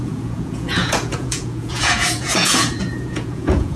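Kitchenware clattering as a plastic food container is pulled from a crowded dish rack and handled: a few rattles and scrapes, the loudest about two and a half seconds in, then a sharp knock near the end.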